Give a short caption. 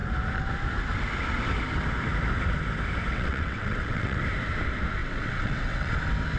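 Wind rushing over a GoPro's microphone while the bike it is mounted on is ridden, a steady loud rumble, with a faint tone from the moving bike that rises and falls in pitch.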